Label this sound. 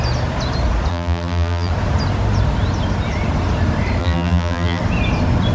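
birds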